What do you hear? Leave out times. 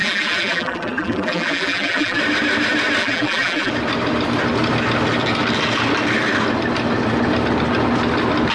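Drill press boring through a steel plate.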